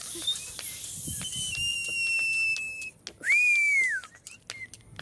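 Whistling as part of an improvised rhythm jam: a held note for about a second and a half, then a louder whistle that rises and falls, over scattered sharp tapping clicks.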